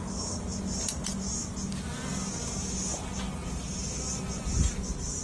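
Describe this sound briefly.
Honey bees buzzing faintly as they fly in and out of a water dish.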